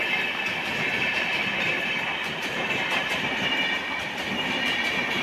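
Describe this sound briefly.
Express train passenger coaches running through a station at speed without stopping.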